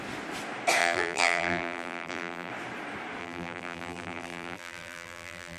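Two short coughs about half a second apart, about a second in, over the steady murmur of a room full of people. The background drops suddenly near the end.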